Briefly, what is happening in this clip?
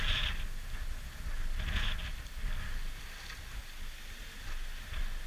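Wind buffeting an outdoor camera microphone.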